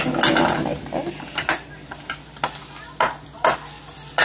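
Scattered light clicks and taps of small plastic toys and slime containers being handled on a table, a few sharp ones spaced about a second apart.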